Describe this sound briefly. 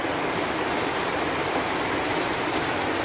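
Heavy rain falling steadily.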